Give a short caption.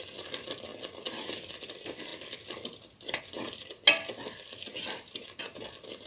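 A spoon stirring and scraping through a thick stew of split pigeon peas and egg in a metal pot, scrambling the egg into it, with irregular clicks of the spoon against the pot.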